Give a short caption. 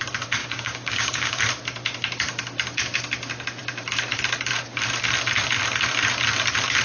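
Fast typing on a wooden TADA68 keyboard with Gateron Ink Black linear switches in a steel plate: a dense run of key clacks. The lubed switches are heard first.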